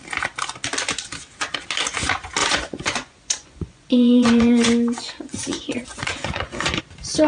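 A folded paper instruction sheet being unfolded, crinkling and rustling in quick irregular crackles. A little past the middle, a person hums one steady note for about a second.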